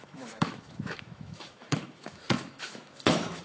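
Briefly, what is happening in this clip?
A basketball bouncing on an asphalt driveway.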